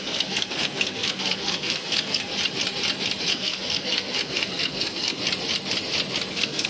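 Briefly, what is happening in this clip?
Warp knitting machine running at speed while knitting mesh vegetable-bag netting, giving a rapid, even mechanical clatter.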